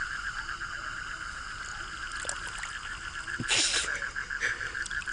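A steady, rapidly pulsing night chorus of calling creatures, with one short noisy burst just before four seconds in.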